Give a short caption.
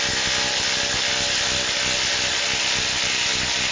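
DeWalt 20V brushless compact impact wrench (the 'Freak') running steadily in reverse, backing an 8-inch by 1/2-inch lag screw out of a wooden block.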